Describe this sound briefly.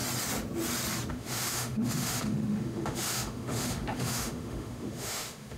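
Cricut EasyPress heat press sliding back and forth over parchment paper while heat-setting ink on a fabric banner.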